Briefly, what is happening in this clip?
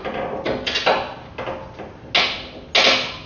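Flathead screwdriver prying at the metal retaining clip on the top end fitting of a rear-glass lift support strut, giving about half a dozen sharp metal clicks and scrapes.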